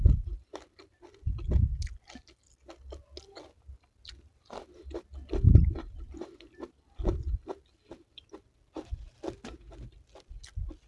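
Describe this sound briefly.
Close-miked chewing and mouth sounds of someone eating a rice meal by hand, with many small wet clicks and smacks.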